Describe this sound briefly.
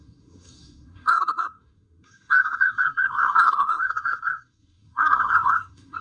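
Zebra dove (perkutut) singing.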